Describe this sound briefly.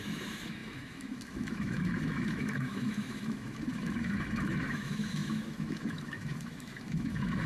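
Scuba diver's regulator breathing heard underwater through a camera housing.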